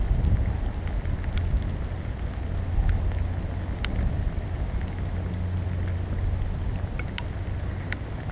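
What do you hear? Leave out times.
Light rain falling.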